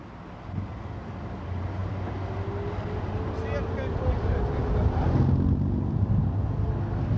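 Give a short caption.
Vintage half-cab coach's diesel engine driving slowly past across grass, its engine note rising and falling with the revs.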